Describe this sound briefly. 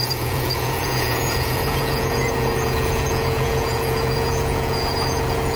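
Diesel engines of a Komatsu PC450 hydraulic excavator and a Cat bulldozer running under load while they dig and push earth.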